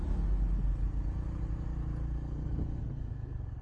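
Yezdi Adventure single-cylinder motorcycle engine running while riding, a steady low rumble that is heavier in the first second.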